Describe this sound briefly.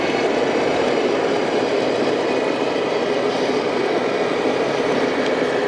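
Steady rolling rumble of RC model trucks, their sound modules playing simulated diesel engine noise, blended with the loud constant din of a busy exhibition hall.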